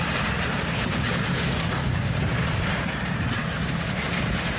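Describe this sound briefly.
Diesel engine of a tracked excavator running steadily under load while it pulls down a wood-framed building, with repeated crashing and crunching of timber and debris.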